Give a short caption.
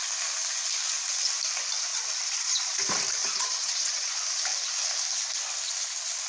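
Greens frying in a wok over a wood fire: a steady high sizzle dotted with small pops and crackles.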